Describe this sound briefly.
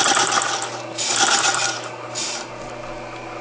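Singer 176-33 fur sewing machine running in about six short spurts as its pedal is pressed and released, over the steady hum of its Singer under-table electric motor.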